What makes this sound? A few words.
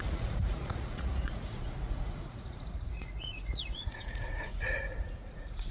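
bird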